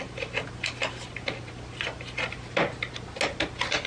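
Scattered small clicks and scrapes of a cardboard advent calendar drawer being worked open by hand to get the candy out, with a few sharper clicks in the second half.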